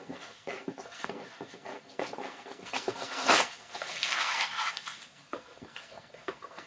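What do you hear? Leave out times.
Paper being torn and peeled away from a cardboard box lid: a run of irregular scratchy rips and rustles.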